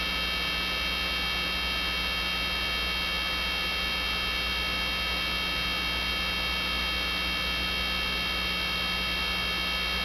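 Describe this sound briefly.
Steady electrical hum with a cluster of high, steady whining tones, unchanging throughout, from a sewer inspection camera system's recording.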